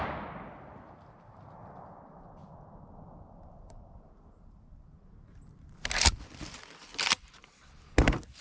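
The tail of a 12-gauge Mossberg Maverick 88 slug gun's shot, fading over about two seconds. From about five and a half seconds in, footsteps crunching through dry fallen leaves.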